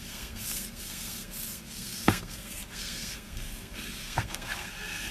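Kitchen knife sawing through a baked loaf, a series of faint scratchy strokes, with two sharp taps against the wooden cutting board about two seconds apart.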